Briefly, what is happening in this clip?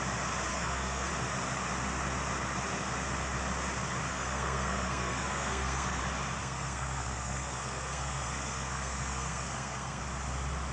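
Steady drone of aircraft engines running on the airfield.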